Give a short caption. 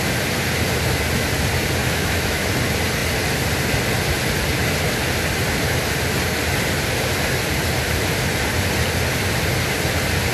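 Steady rushing noise of flowing water, even and unbroken throughout.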